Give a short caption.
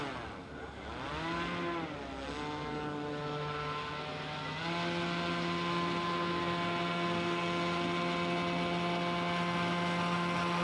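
An RC airboat's NTM PropDrive 50-60 brushless motor spins an APC 7x8 air propeller with a steady high-pitched drone.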